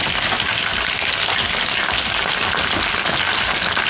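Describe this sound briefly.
Chicken pieces frying in hot oil in a wok: a steady, dense sizzle and crackle of bubbling oil. The skin is browned golden and crisp on both sides.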